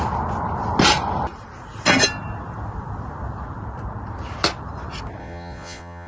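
A heavy black metal cooking pot clanks down onto a wooden table about two seconds in, one sharp ringing knock, with a lighter knock just before it. A few quieter clinks of a serving spoon against the pot follow.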